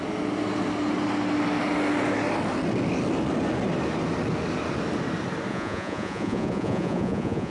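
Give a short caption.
Heavy traffic grinding up a steep mountain road: the engines of cars, a coach bus and trucks pulling uphill.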